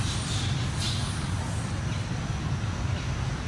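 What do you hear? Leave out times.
Outdoor ambience: a steady low rumble.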